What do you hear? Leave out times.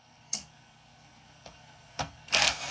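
Electrical scrap being handled and taken apart: scattered knocks and clanks.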